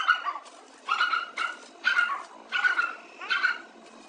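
A dog barking repeatedly, about seven short barks in quick succession, over the steady crackle of a stick (arc) welder burning a rod.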